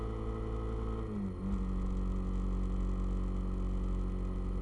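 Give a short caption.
Motorcycle engine running steadily at road speed, with wind rumble on the microphone.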